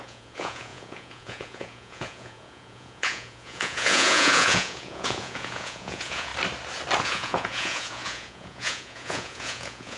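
A cardboard mailer envelope being handled and torn open: scattered rustles and small clicks, with one loud tearing rip lasting under a second about three and a half seconds in as its tear strip is pulled off.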